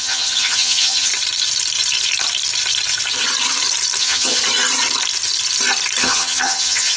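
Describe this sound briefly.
Sliced onions sizzling in hot oil in an aluminium pressure cooker while a steel ladle stirs them and clinks against the pot now and then.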